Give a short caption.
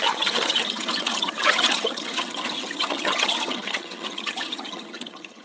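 Running water splashing and spattering as freshly shot quail are rinsed and their feathers knocked off under the stream.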